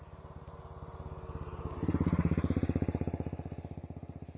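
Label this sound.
motorcycle engine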